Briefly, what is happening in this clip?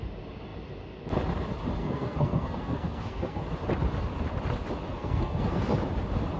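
Passenger train running, heard from an open coach doorway: a steady rush of running noise with the wheels knocking and clattering over the track.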